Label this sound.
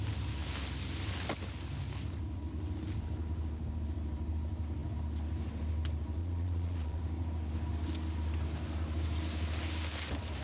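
outboard motor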